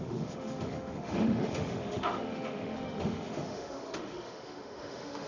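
Irregular knocks and clanks of gear aboard a working fishing boat, over a steady engine and water noise.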